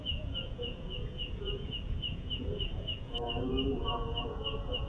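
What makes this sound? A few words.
insect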